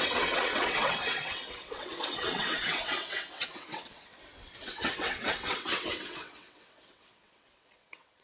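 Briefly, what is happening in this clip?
Freight train of boxcars and covered hopper cars rolling past, its wheels clattering rapidly over the rails.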